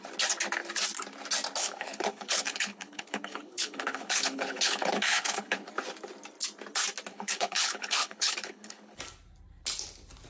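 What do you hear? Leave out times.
Rapid, irregular clicking, tapping and rustling of cardboard packing being handled and fitted around a large aluminium steamer pot.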